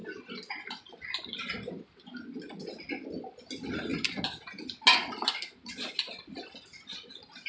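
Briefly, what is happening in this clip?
Hailstones falling and striking hard surfaces in a dense, irregular clatter of small impacts over a steady wash.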